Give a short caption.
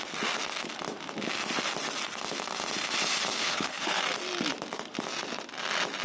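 Aerial fireworks going off in a continuous, rapid run of bangs and crackling bursts.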